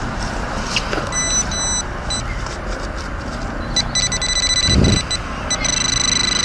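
Handheld metal-detecting pinpointer sounding a steady high beep as it is worked through a dug hole in turf, signalling metal in the soil. It sounds in short broken bursts at first, then holds continuously from about halfway through. There is a brief low thump a little past the middle, with light scraping clicks of soil.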